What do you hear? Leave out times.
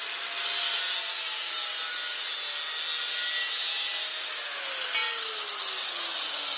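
Milwaukee angle grinder cutting and grinding steel, its motor whine sagging in pitch each time the wheel bears into the metal and climbing back as the pressure eases. The sound breaks off and picks up again abruptly a few times.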